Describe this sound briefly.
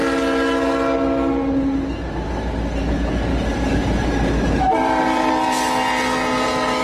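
A diesel passenger train passing close by, its wheels clattering on the rail joints under a low rumble, while the train's horn sounds three long blasts.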